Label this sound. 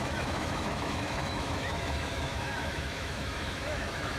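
freight train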